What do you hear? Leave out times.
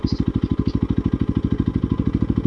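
Motorcycle engine idling.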